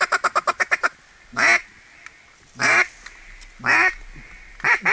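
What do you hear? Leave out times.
Mallard hen duck call blown close by, sounding runs of loud quacks.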